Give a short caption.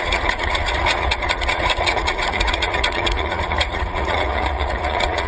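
Class 3 off-road race truck driving along a dirt track: engine running steadily under load, with rattling from the rough road and wind rumble on the outside-mounted camera's microphone.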